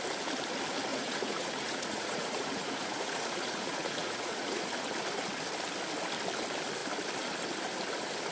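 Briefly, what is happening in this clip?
A shallow stream running fast over rocks: a steady rush and splash of water.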